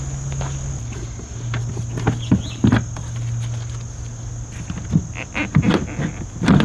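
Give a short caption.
A scattered series of sharp clicks and knocks from car parts being handled as the hood is opened and engine-bay parts are removed, over a steady high trill of crickets.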